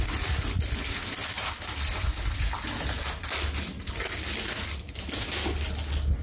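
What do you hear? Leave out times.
Glass bangles clinking and tapping against each other as they are handled and set down, in irregular light clicks.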